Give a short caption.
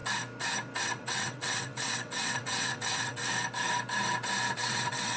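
Metal lathe running while a cutting tool skims a Harley-Davidson panhead rear brake drum.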